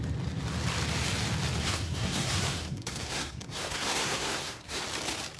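Tissue paper and folded baby clothes rustling as hands move them, in several bouts with short pauses between.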